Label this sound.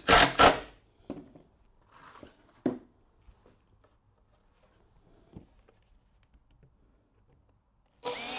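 cordless drill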